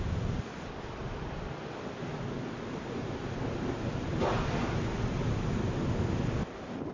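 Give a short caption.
Heavy surf pounding in typhoon winds, with wind buffeting the microphone.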